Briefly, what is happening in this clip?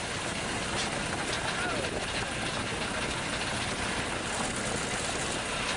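Steady low rumble of a boat's motor mixed with water and wind noise.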